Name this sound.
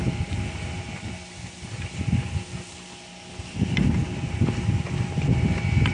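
wind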